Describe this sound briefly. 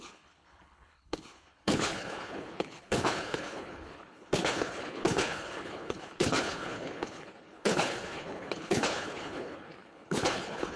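Klasek Pyromaster 66-shot, 20 mm consumer firework cake firing.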